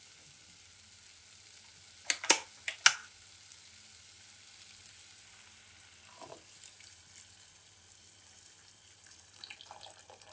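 Water poured in a stream into a pot of fried lentils and vegetables, a faint steady splashing. Three sharp clinks, the loudest sounds, come about two to two and a half seconds in.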